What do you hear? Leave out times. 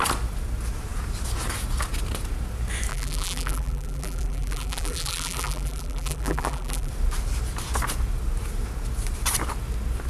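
Thick parchment-style pages of a large hardbound book being turned by hand, one after another. Each turn is a papery swish and rustle, with a few sharper flicks.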